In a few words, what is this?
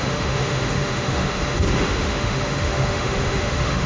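machine hum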